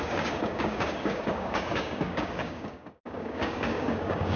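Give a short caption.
Rail King toy steam train running on plastic track: a fast, rhythmic clicking and chuffing.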